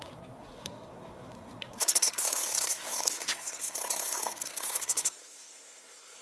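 Sandpaper rubbed by hand over the edge of a hole in a softwood 2x4 block to soften it: rapid back-and-forth strokes starting about one and a half seconds in, lasting about three seconds, then stopping abruptly.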